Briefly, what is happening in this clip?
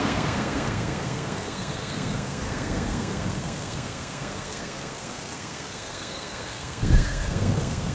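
Steady rain with thunder.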